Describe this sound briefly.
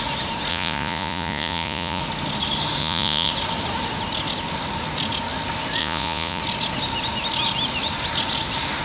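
Birdsong: several small birds singing and calling over one another, over a faint low rumble and a steady thin hum.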